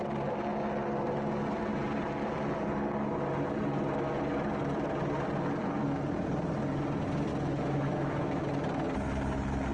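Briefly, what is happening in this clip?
Light turbine helicopters flying low, hovering and lifting off close by: a steady, pitched rotor and engine drone.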